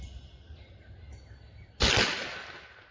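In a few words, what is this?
rifle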